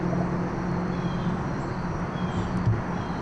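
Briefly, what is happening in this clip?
Outdoor field ambience: a steady low drone from a distant engine, wavering in pitch, under small repeated high chirps from birds or insects, with a couple of short thumps.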